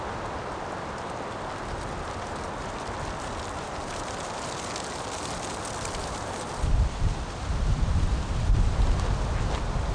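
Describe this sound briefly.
Wind through the trees, a steady rushing hiss of leaves.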